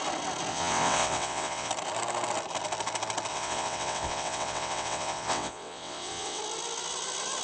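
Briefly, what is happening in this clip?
An RC car's motor and drivetrain running as the car drives, the whir rising and falling with the throttle.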